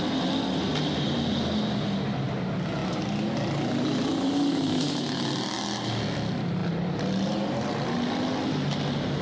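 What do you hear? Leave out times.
Engines of several small racing vehicles running laps together, their pitch repeatedly rising and falling as they accelerate down the straights and ease off for the turns, in a large indoor arena.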